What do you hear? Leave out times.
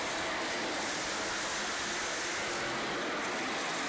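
Monster truck's supercharged V8 engine running, heard from the stands as a loud, steady, dense noise with no break.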